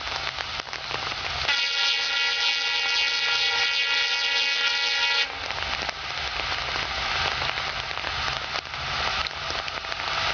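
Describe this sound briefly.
Steady rain falling while a WDG-4 diesel locomotive approaches, its engine hum growing louder.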